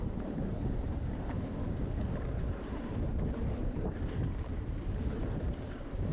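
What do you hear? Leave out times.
Wind buffeting the microphone of a camera on a mountain bike ridden fast along a dirt trail, with steady tyre and trail noise and scattered clicks and rattles from the bike.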